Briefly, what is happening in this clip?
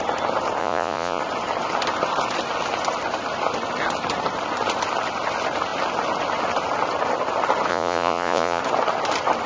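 Car tyres rolling over a loose gravel road, a steady crunching road noise.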